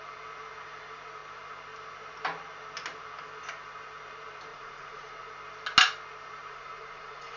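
Steady machine motor hum, with a few light metal clicks and one sharp metallic clack about six seconds in as small metal parts are handled on the drilling setup.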